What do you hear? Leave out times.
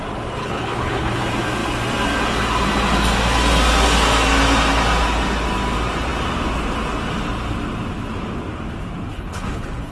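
Jet airliner engines passing.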